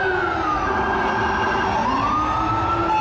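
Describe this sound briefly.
Several vehicle sirens sounding together from a passing line of NYC Department of Correction vans. Short rising whoops repeat over one another, with slower wails that rise and fall.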